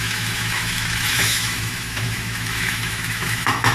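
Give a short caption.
Udon noodles and kimchi sizzling steadily in a nonstick frying pan while being stirred and tossed with a slotted spatula, with a few sharp knocks of the spatula against the pan.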